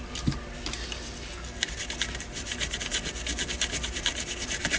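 Rapid scratchy rubbing from handling a small circuit board and its parts, a quick run of short strokes that thickens from about two seconds in until near the end.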